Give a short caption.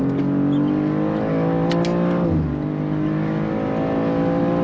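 BMW G87 M2's twin-turbo 3.0-litre inline-six, heard from inside the cabin, accelerating hard.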